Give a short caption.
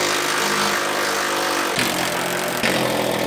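Cordless ratchet running out the rear-seat bracket bolts.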